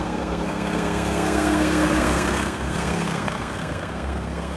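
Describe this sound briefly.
Go-kart engines buzzing as karts lap the track.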